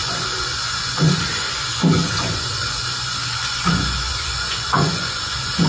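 Wooden spoon stirring sugar syrup in a stainless-steel pan, the liquid swishing in short strokes about once a second over a steady faint hiss. The syrup is not yet boiling.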